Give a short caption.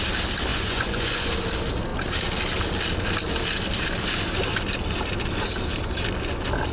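Boston terrier eagerly eating soaked kibble from a bowl: wet chewing, licking and many small clicks against the bowl, over a steady low rumble inside the car.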